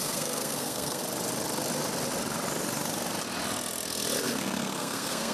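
Several go-kart engines running at racing speed on the track, a dense steady buzz, briefly louder about four and a half seconds in as karts pass close.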